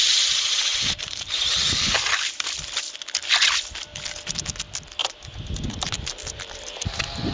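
Power ice auger boring through lake ice: a loud, steady grinding whir that stops about half a second in as the hole breaks through. Then come scattered knocks, scrapes and crunching on the ice, and heavier rustling and thumps near the end.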